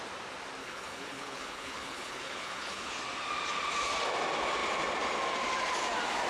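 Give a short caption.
Berlin U-Bahn train arriving at a station.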